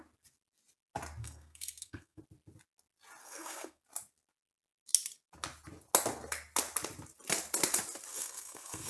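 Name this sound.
shrink-wrap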